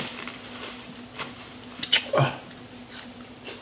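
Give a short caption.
Eating sounds at a table.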